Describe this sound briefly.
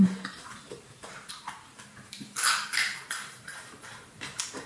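Close-up eating sounds: a bite into fried tempe mendoan.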